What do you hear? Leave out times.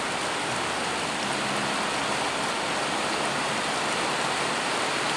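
Heavy rain pouring down, with a stream of roof runoff splashing into a brim-full plastic water barrel.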